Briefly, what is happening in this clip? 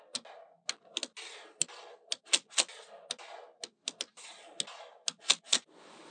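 Small neodymium magnetic balls clicking and snapping together as strips and blocks of balls are pressed onto a magnet-ball build: sharp, irregular clicks in quick clusters.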